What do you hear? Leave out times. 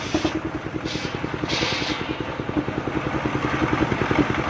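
Stationary engine of a mobile circular sawmill running steadily, driving the circular saw blade.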